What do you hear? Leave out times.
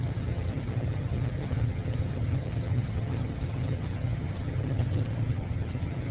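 Steady rushing of river water, with a strong low rumble.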